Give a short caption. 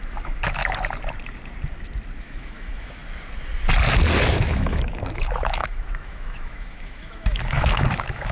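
Breaking surf and whitewater washing over a GoPro held in the waves, the camera going under and coming back up: several loud rushes and splashes of water, with churning water between them.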